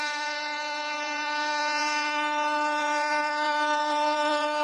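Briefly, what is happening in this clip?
Horn of an approaching suburban electric local train held in one long unbroken blast, a single steady note growing louder as the train nears.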